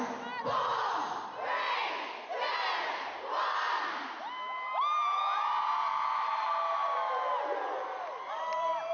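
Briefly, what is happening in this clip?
Concert audience screaming and cheering, many high-pitched screams overlapping.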